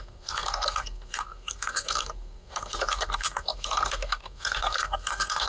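Fast typing on a computer keyboard: quick runs of keystrokes broken by short pauses.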